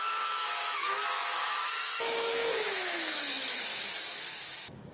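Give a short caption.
Handheld electric jigsaw cutting through a pine board, its motor pitch dipping and wavering as the blade loads in the wood.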